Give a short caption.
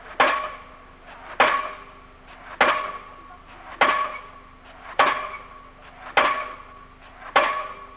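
Diesel pile hammer on a crane-mounted leader driving a foundation pile.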